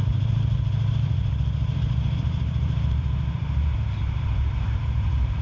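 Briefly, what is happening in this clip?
Car driving at a steady speed: a loud, steady engine and road rumble with a deep low hum.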